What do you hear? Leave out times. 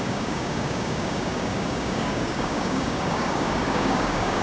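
Steady low rumble of road and rail traffic at a street crossing.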